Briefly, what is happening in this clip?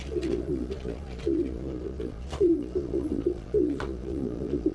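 Pigeons cooing, a string of short low coos one after another from a male courting a hen.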